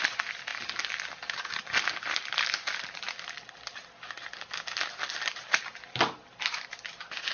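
Crinkling of a thin postal packet being handled and cut open with scissors, with one sharp click about two-thirds of the way through.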